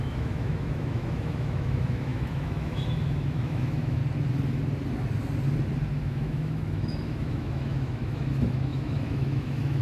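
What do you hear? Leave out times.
City street ambience of road traffic running steadily alongside.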